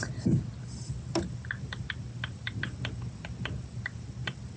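Light, evenly spaced ticking, about three or four ticks a second, after two sharper clicks and a soft bump in the first second and a half.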